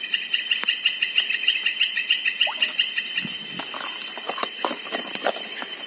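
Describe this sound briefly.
Night chorus of crickets and other insects.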